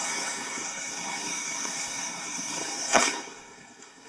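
A small ground firework hissing steadily as it burns, then one sharp bang about three seconds in.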